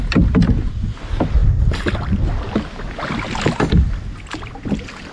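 Water splashing and slapping irregularly against a small boat's hull as it moves slowly through the water, with scattered knocks and no engine running.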